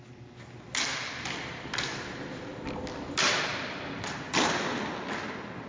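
Steel broadswords clashing blade on blade in a fencing exchange: about six sharp, ringing clashes in uneven bursts, the first coming about half a second in, each echoing in a large hall.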